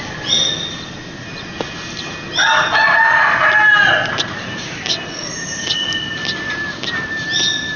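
Animal calls: one long, loud call about two and a half seconds in, with short high chirps before and after it and a faint steady high tone underneath.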